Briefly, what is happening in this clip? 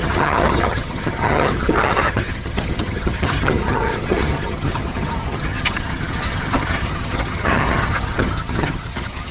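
2022 Specialized Stumpjumper Evo Pro mountain bike riding a rough dirt trail: a steady rush of tyre noise with rattling from the chain and frame and sharp knocks over bumps.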